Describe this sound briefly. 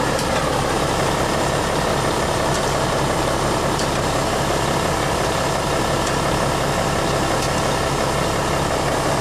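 German class 01 steam locomotives standing in steam, with a steady mechanical hum.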